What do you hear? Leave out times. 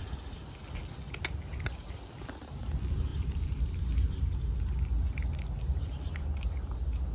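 Cats crunching dry kibble, with small sharp crunches scattered irregularly. Small birds chirp again and again in the background, over a steady low rumble.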